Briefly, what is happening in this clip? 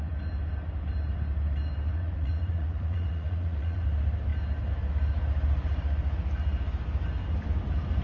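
Steady low rumble of a Union Pacific GE Evolution-series (GEVO) diesel locomotive leading a work train, slowly growing louder as it approaches. A few brief, fainter sounds come through on top of it.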